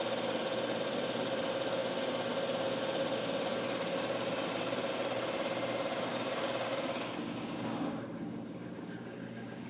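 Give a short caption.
Manual engine lathe taking a turning cut with a CNMG insert tool on a snowmobile shock shaft, about 25 thousandths per side, the carriage fed by hand. The cut makes a steady cutting noise with a held tone.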